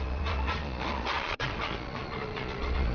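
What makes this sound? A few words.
footsteps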